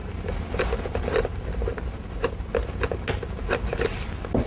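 Screwdriver backing out the small screw from the Click2knot knot-tying tool's plastic housing: faint scratchy ticks and clicks, with a sharper click about three seconds in and another near the end.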